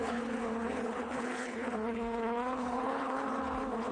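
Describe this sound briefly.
A cloud of honeybees from the opened hive buzzing loudly close around the microphone: a steady, dense hum that wavers in pitch as individual bees fly near.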